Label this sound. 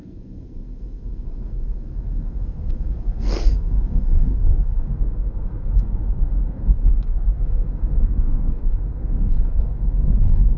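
car interior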